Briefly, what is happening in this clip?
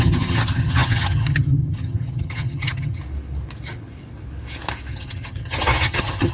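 Paper food wrapper crinkling and tearing as a fast-food wrap is handled and opened, in short scattered rustles.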